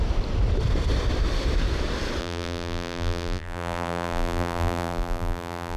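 Strong wind buffeting the microphone with a heavy low rumble, over choppy sea waves; the sound drops out for an instant a little past halfway, then the wind carries on.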